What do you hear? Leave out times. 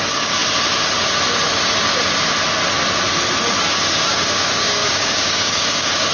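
Laser cutter running as it cuts plywood.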